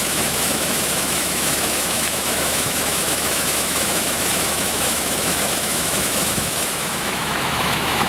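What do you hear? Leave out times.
Muddy water gushing out of large pump discharge hoses into a canal in a heavy, steady rush.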